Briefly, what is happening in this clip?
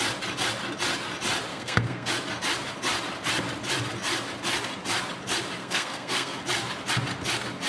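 Raw carrot grated on a stainless steel box grater.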